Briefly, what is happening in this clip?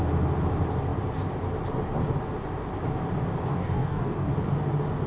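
Isuzu PKG-LV234N2 city bus heard from inside the cabin while running.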